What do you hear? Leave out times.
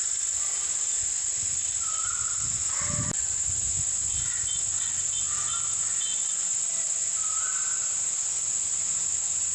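Evening outdoor ambience: a steady high-pitched insect drone, like crickets.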